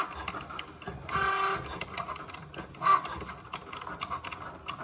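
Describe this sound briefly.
Cricut Joy cutting machine cutting Smart Vinyl.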